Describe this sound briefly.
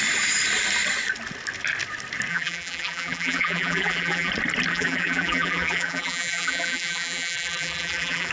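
Scuba diver breathing through an open-circuit regulator underwater.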